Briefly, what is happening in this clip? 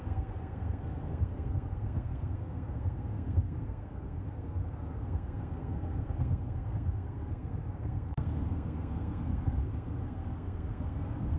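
Steady low rumble of a car driving along the road, tyre and engine noise.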